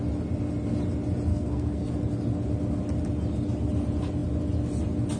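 Pen scratching on notebook paper as a line of words is handwritten, in faint short strokes, over a steady low hum.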